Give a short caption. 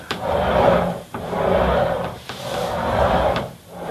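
Wheels of a JBL PartyBox 310 speaker rolling back and forth on a wooden tabletop.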